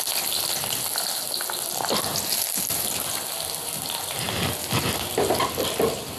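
Sliced onions sizzling and crackling in hot oil in a wok as handfuls are added, the first stage of frying them into crisp beresta.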